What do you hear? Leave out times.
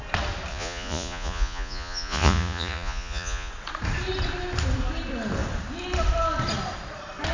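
Scattered sharp clicks of table tennis balls bouncing off tables and bats in a sports hall, with people talking in the background.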